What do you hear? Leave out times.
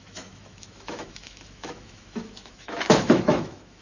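Objects being handled around a large case: scattered small clicks and knocks.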